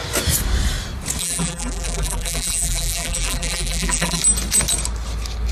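A bunch of car keys jangling on their ring as they are handled, with many small jingling clicks over a low steady hum.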